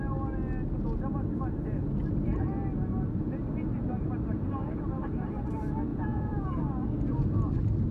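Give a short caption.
Steady low engine and tyre rumble inside a moving car's cabin, with a radio talk programme playing over it.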